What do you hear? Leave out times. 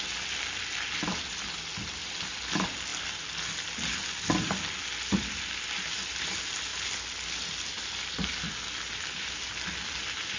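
Beef cubes and sliced onions sizzling steadily in a frying pan, frying in the beef's own rendered fat with no oil added. A spatula stirs them, with irregular scrapes and knocks against the pan.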